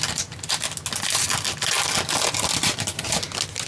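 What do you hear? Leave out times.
Hockey card pack wrapper being torn open and crinkled.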